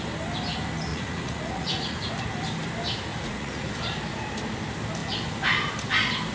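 Fledgling bird giving short raspy chirps, faint at first, then a quick run of about five louder ones near the end.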